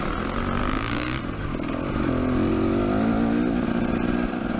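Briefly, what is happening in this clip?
Dirt bike engine riding along.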